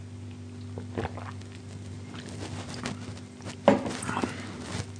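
A man drinking water from a glass, quiet gulping, over a faint steady hum in the room. About four seconds in there is a short knock, the glass being set down.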